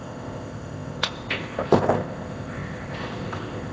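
A pool shot: the cue tip strikes the cue ball and the balls knock together, four sharp clicks over about a second, against quiet arena ambience.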